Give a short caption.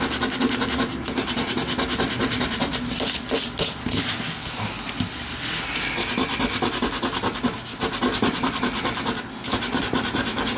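A coin scratching the latex coating off a paper scratch-off lottery ticket: quick rasping strokes, with a few short pauses and the odd sharp click.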